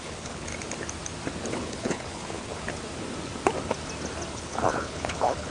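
Mostly quiet, with a few faint clicks and two brief soft rustles near the end. These are the sounds of handling a fishing rod and landing a bullhead on a grassy bank.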